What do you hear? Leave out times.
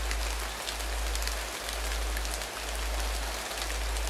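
Steady rain falling, a fine pattering over an even hiss.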